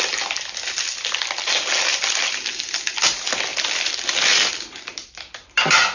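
Clear plastic wrapper crinkling as a brown plastic MRE spoon is pulled out of it, stopping about four and a half seconds in.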